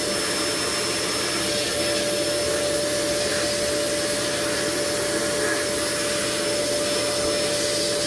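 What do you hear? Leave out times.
Sandblasting gun hissing steadily as abrasive blasts rust off a steel Daisy airgun part in a blast cabinet.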